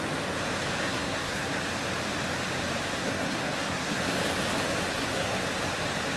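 Steady rush of shallow water moving over a pebble bed, with a catfish splashing and thrashing in the shallows about four seconds in.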